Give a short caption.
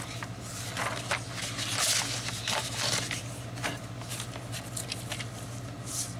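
Paper and cardstock being handled on a cutting mat: irregular rustling, sliding and light clicks.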